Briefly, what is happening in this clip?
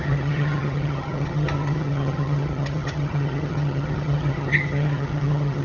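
A steady low hum, like a running kitchen appliance, with a few faint light clicks spread through it.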